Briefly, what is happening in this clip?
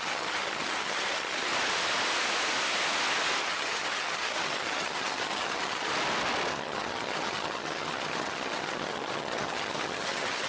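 Loud, steady rush of wind over the open cockpit of a 1942 Boeing Stearman biplane in flight, with the engine running beneath it; the hiss eases slightly now and then.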